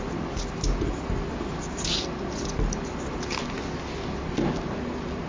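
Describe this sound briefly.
Light taps and scratches of hands working a plastic squeeze bottle of craft glue over a paper scrap.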